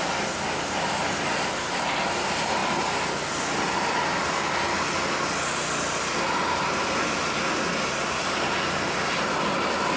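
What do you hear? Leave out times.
Unimanix ARH-4070GDCS hot-water pressure washer jet blasting rust and paint off a steel wheel rim, a steady loud hiss of spray and steam.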